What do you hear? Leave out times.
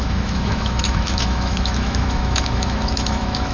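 Barnacles being scraped and pried off a mangrove root with pliers: irregular small clicks and scrapes over water sloshing around the roots, under a low steady rumble.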